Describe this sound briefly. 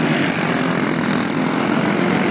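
A pack of racing karts with stock Briggs & Stratton Animal single-cylinder four-stroke engines running hard around the track, a steady, continuous engine drone.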